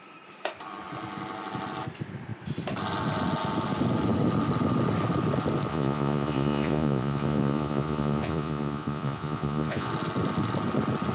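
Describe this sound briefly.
Bajaj table fan being switched on at its push-button speed switch. A few clicks come first.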